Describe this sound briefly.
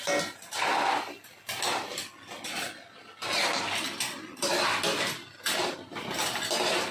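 A spatula scraping and knocking against a wok while small crabs are stir-fried, in many irregular strokes, some louder than others.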